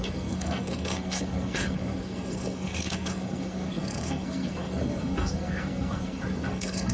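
Scissors handled at the tulle and satin ribbon tails of a bow, giving a few soft blade clicks and snips, one about two seconds in and others near the middle and end, over a low steady hum.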